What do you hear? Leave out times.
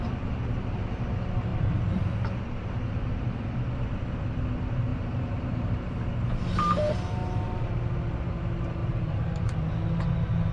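John Deere 6215R tractor's six-cylinder diesel running steadily under working load.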